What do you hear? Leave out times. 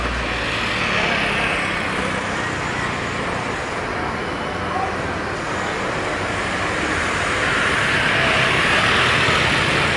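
Airbus A320-214 jet airliner's CFM56 engines at takeoff thrust during the takeoff roll and lift-off, heard from beside the runway as a steady jet rumble.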